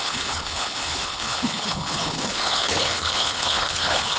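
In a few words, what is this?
coffee grinder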